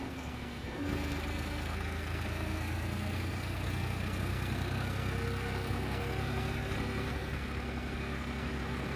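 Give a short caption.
Massey Ferguson 5245 tractor's diesel engine running steadily under way, heard from the driver's seat.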